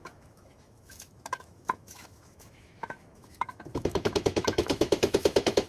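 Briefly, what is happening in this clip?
Scattered knocks and taps from hand work with bricks and mortar in a flooded pit.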